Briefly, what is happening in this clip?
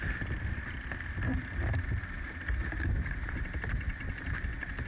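Low irregular rumbling and knocks from handling and movement on the camcorder microphone.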